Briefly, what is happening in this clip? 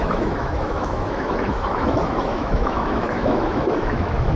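Shallow mountain stream running over rocks and boulders: a steady rush of flowing water.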